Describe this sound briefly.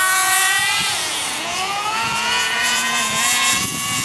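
Nitro RC car engines buzzing as the cars race, the pitch climbing as they accelerate and dropping as they let off, over and over.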